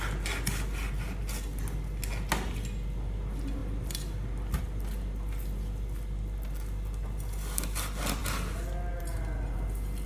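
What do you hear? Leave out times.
Kitchen knife scraping and cutting at a board, with irregular rubbing and handling noises and a few sharp knocks.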